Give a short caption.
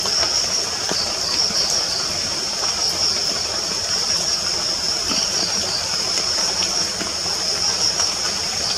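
A steady, high-pitched chorus of insects trilling without a break, its sound finely pulsing.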